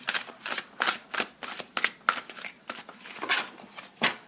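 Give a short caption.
A tarot deck with gilded edges being shuffled by hand: rapid runs of crisp card flicks and slaps, in several bursts broken by short pauses.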